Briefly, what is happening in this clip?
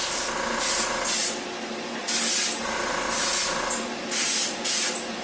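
Gravity-feed airbrush spraying paint in repeated hissing bursts: about five longer passes with short puffs between, over a steady low hum.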